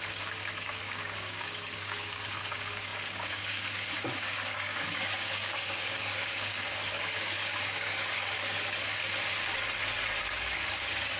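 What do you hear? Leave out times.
Two whole snappers frying in a wide pan of vegetable oil.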